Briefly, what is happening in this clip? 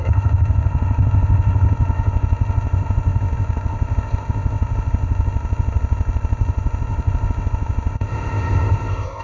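Quad bike (ATV) engine running steadily as it is ridden, with a fast even low pulsing.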